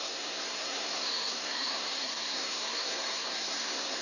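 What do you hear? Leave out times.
Twin JetCentral Super Eagle model turbine engines of a large RC F-4 Phantom running steadily: a loud rushing hiss with a high, steady turbine whine.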